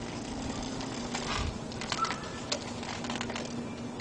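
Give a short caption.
Light clicks and rattles from a collapsible aluminum-frame three-wheeled scooter rolling on asphalt as it comes close, over a steady faint outdoor background.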